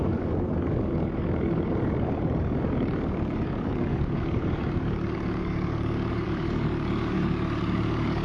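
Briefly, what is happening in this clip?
1950s Johnson outboard motor running steadily at speed, a boat under way.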